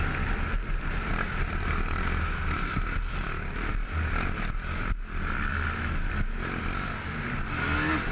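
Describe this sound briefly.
Can-Am DS450 racing quad's single-cylinder four-stroke engine running hard under throttle, its pitch rising and falling as the rider works the throttle, with a steady low rumble underneath.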